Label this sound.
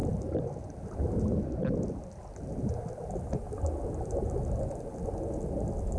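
underwater water noise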